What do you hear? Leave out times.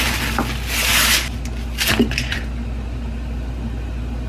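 Plastic rustling from a disposable glove and a plastic bag as frozen pork slices and fried tofu pieces are put into a pot of soup, with a couple of light knocks.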